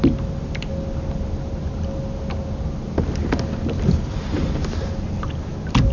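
Water lapping softly against a plastic kayak hull, with scattered small clicks and knocks from handling the rod and tackle, a louder knock about five and a half seconds in, and a faint steady high hum throughout.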